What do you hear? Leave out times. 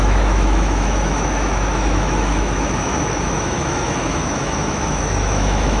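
Steady machinery noise from a running continuous carbonization furnace line, with blowers and motors running and a faint high whine.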